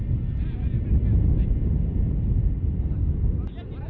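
Heavy, gusting low rumble of wind buffeting the microphone, with faint distant voices on a pitch about a second in and again near the end.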